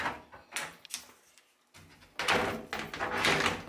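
A few knocks and clicks, then a sliding closet door rolling along its track for about a second and a half.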